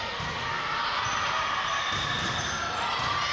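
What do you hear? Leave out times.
A basketball being dribbled on a gym court: a run of low bounces at uneven intervals, over general crowd noise.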